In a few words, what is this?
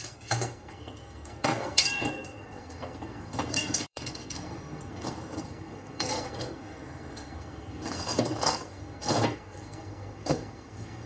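spatula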